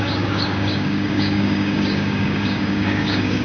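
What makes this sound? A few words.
washing machine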